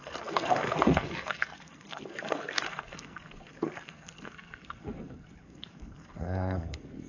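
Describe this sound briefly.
Kayak paddling.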